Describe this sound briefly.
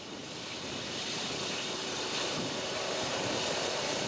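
Freight train cars rolling past close by: steel wheels clacking over the rail joints under double-stack intermodal cars.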